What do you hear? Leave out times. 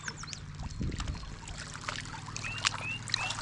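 Water splashing and dribbling, with scattered clicks and knocks as a freshly caught smallmouth bass is handled at the water's edge, over a steady low hum.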